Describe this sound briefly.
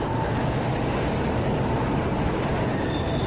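Diesel locomotives of a freight train running past with a steady engine drone.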